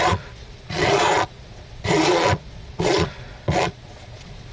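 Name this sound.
squeegee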